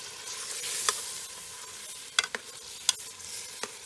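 Spoon stirring tinned mackerel in a pot over a wood fire, with a steady sizzling hiss and about five sharp clicks of the spoon against the pot.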